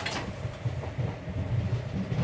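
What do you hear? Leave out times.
Inside a moving diesel passenger train: the steady rumble of wheels and running gear, with sharp clicks as the wheels cross rail joints and points. The rumble swells louder a few times.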